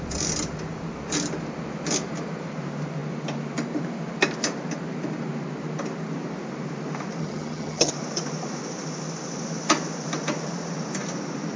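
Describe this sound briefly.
Hand assembly on a surrey bike's metal frame: scattered clicks and clinks as the child-seat securing bar is fitted.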